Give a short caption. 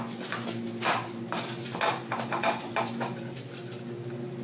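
Thin plastic soda bottle being cut around with a craft knife and handled: scattered crackles, clicks and knocks from the plastic, with a few louder cracks.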